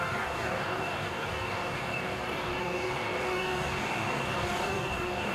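Homebuilt tricopter's electric motors and propellers running steadily in flight, a constant hum with several held pitches.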